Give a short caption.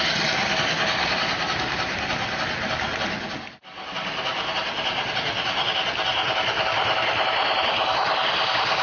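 Model steam train running past.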